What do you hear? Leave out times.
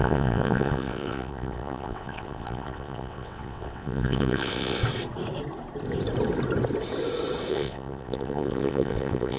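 Scuba divers breathing through regulators underwater.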